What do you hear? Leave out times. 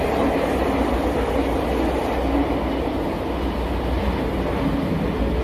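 Bucharest Metro train running between stations, heard from inside the car: a steady low rumble of wheels and motors.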